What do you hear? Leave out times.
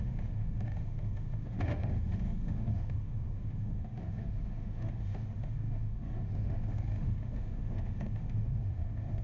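Outboard motor running steadily as the inflatable boat moves through chop.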